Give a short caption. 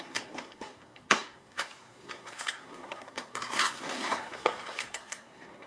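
Irregular clicks, taps and crinkling as the wing and plastic parts of a small RC model plane are handled and fitted together on a workbench.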